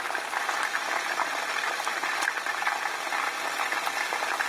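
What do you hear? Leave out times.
Chicken pieces shallow-frying in hot oil in a frying pan: a steady sizzle with dense, fine crackling from the bubbling oil.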